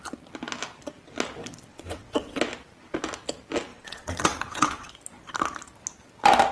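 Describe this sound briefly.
Close-up biting and chewing of hard, chalky nakumatt chunks: many dry, sharp crunches coming in irregular clusters, with crumbling between bites.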